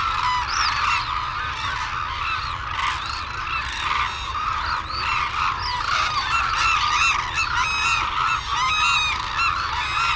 Sho, Izumi, Kagoshima Prefecture, Japan - Crane soundscape ...
Arasaki Crane Centre ... calls and flight calls from white naped cranes and hooded cranes ... Telinga ProDAT 5 to Sony Minidisk ... wheezing whistles from young birds ...